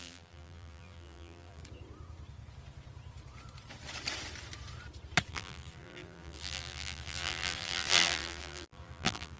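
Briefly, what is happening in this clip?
Leaves and vines rustling as ridge gourds are picked by hand, in bursts, with a couple of sharp snaps. A low steady rumble and doves cooing are in the background.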